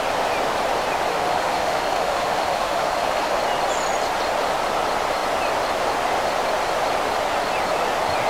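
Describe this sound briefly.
Steady outdoor background hiss with a few faint bird chirps, while an ÖBB Cityjet electric train approaches from far off.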